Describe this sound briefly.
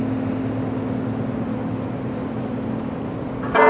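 A large tower bell tolling.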